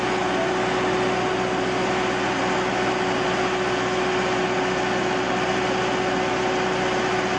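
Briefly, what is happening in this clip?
Standing steam locomotive giving off a steady hiss with a constant whine running through it.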